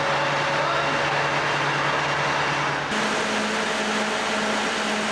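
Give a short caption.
Steady running of a mobile crane's diesel engine during a lift, a constant hum under a wash of machinery noise.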